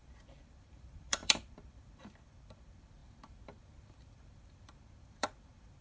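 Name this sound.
model train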